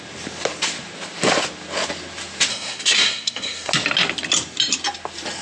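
Metal hand tools clinking and clanking as they are handled and gathered up: irregular sharp knocks, the loudest a little past the middle.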